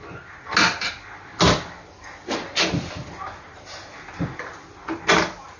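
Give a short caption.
Irregular clicks, knocks and clatters of hands and a screwdriver working on the opened-up CNY E960 embroidery machine's plastic and metal parts.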